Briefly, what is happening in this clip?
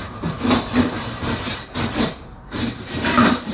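Whirlpool WFO3P33DLXUK dishwasher in its 65 °C main wash.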